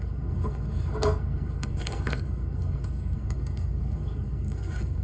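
Plastic zip-top bag of diamond painting drills being handled and laid down on the paper canvas: a sharp click about a second in and a few faint ticks, over a steady low hum.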